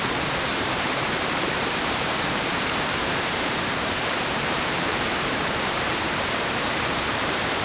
waterfall Skalce, Pohorje - from below
Pohorje, Slovenia, 21 December